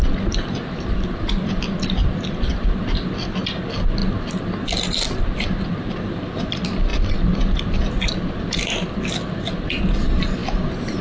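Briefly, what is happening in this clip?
A person chewing food close to the microphone, with soft wet mouth sounds and scattered short clicks, a few of them louder.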